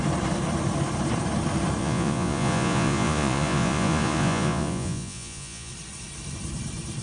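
Gas forge burner firing an open flame: a steady rush of burning gas with a low rumble. It drops clearly in level about four and a half seconds in and carries on more quietly.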